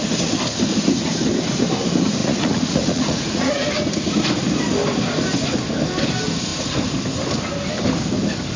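Norfolk & Western 611, a Class J 4-8-4 steam locomotive, passing at walking pace with a steady hiss of steam and scattered knocks and clanks from its running gear and cars on the rails.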